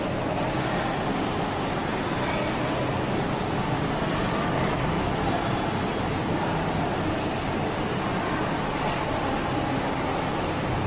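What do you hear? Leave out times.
Steady background hiss at an even level throughout, with no distinct events.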